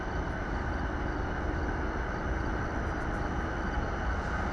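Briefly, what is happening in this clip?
BNSF freight train led by GE wide-cab diesel locomotives, approaching and passing at speed: a continuous low rumble that grows steadily louder.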